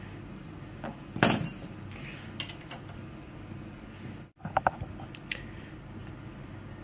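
Short metallic clinks and taps of an Allen key and small metal parts against the scooter's rear suspension bracket, in a few brief clusters, the loudest about a second in, over a steady low hum.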